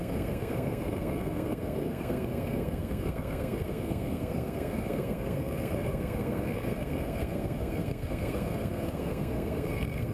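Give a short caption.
Rotax 503 two-cylinder two-stroke engine of an ultralight trike running steadily, mixed with heavy wind noise on the microphone, as the trike comes in to land on the runway.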